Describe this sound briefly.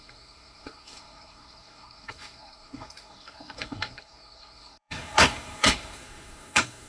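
Sharp knocks of a hand tool striking bamboo.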